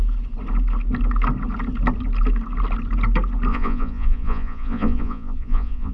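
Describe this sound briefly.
Steady low wind rumble on the microphone, with choppy water lapping and splashing against a Laser dinghy's hull in irregular slaps.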